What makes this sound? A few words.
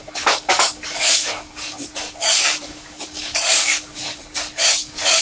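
pen on paper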